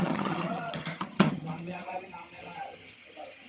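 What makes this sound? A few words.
cooking pot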